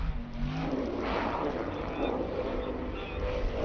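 Formula Offroad buggy's engine revving hard as it drives into a river, its pitch rising in the first second. Then comes a rushing wash of water thrown up by the tyres over a steady engine rumble.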